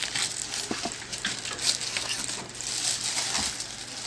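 Plastic packaging being handled during an unboxing: irregular crinkling and rustling with a few light knocks, over a steady low hum.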